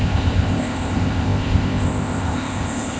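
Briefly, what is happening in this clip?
Diesel motor coaches and a transit bus driving past one after another at close range, their engines running with a steady low hum over traffic rumble.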